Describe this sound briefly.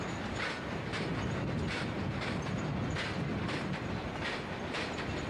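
A Class 66 diesel-electric locomotive running light at low speed.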